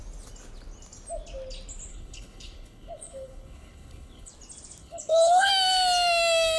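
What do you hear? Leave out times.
Forest ambience with scattered short bird chirps and two brief lower calls.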